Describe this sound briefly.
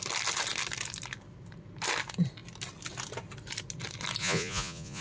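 A Cadbury Gems pack being torn open by hand.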